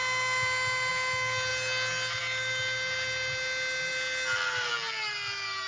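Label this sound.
rotary tool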